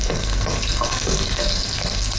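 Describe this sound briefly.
Garlic cloves sizzling in hot cooking oil.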